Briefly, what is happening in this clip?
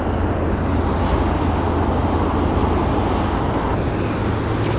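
Steady rush of a heavy flow of water pouring out of a spillway outlet into the creek, with wind on the microphone and a few faint ticks.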